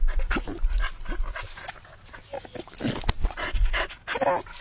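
A dog panting, with short breathy puffs and clicks close to the microphone, stopping abruptly just before the end.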